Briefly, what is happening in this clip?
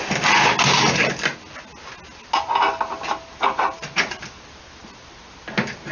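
Metal tools handled on a steel workbench while a wrench is tried on a bearing puller's hex.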